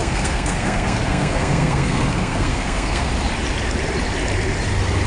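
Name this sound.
river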